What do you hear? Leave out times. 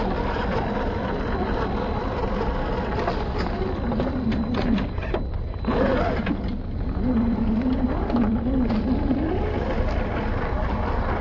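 Boomracing D90 RC scale crawler's electric motor and gearbox whining, the pitch rising and falling as the throttle is worked while it crawls over rough ground.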